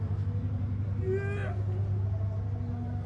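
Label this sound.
tyre changer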